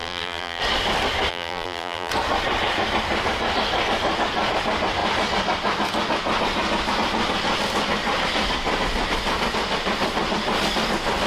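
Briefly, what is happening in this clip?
Steam locomotive working a goods train past at low speed, its exhaust beating steadily while the wagons clatter over the rail joints.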